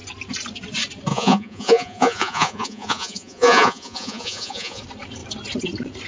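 Water splashing and dripping as minced mutton is squeezed and rinsed by hand in a steel bowl under the tap, then drained off the tilted bowl into the sink, with scattered splashes and drips, the loudest about three and a half seconds in.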